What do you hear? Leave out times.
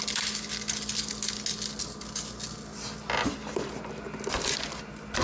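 Kitchen handling sounds: scattered knocks and clicks of dishes and utensils being set down and moved, over a steady low hum.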